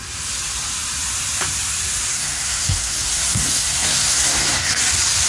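Micro Ace N-gauge model train of the 783 series running along sectional track toward the microphone: a steady hissing whir from its motor and wheels that grows louder as it approaches, with a few light clicks.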